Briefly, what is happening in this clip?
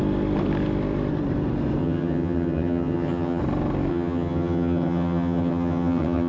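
Scooter engine pulling under acceleration.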